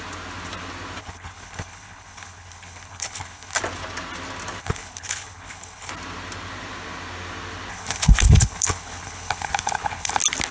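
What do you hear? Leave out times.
A cockatiel's beak and feet tapping and scratching on a plastic toy house.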